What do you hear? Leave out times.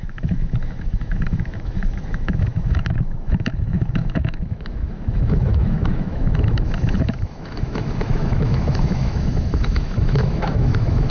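Wind buffeting a helmet-mounted camera's microphone during a fast full-suspension mountain bike descent on a rough dirt trail, a steady low rumble broken by frequent sharp knocks and rattles of the bike over the ground.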